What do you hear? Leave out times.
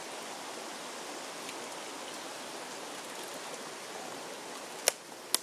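Shallow forest stream running steadily over stones.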